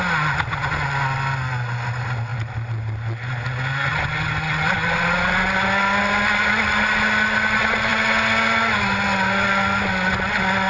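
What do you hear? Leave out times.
Rotax Max 125cc two-stroke kart engine at race pace. Its pitch falls as the kart slows for each corner and climbs back up along the straights.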